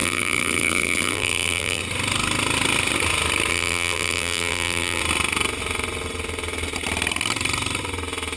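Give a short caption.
Vintage motocross motorcycle engine at race pace, heard from a camera mounted on the bike, with wind rushing over the microphone.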